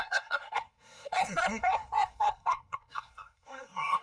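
A person laughing in quick repeated bursts, with a short break about a second in before a second run of laughter.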